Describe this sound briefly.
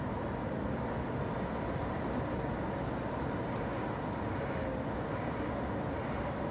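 Arjes Titan 900 diesel-hydraulic shredder running under load, shredding waste wood fed in by a wheel loader: a steady, loud mechanical din with steady hums and a thin high whine.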